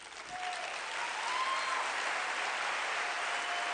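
Audience applauding, swelling over the first second and then holding steady, with a few faint held tones running through it.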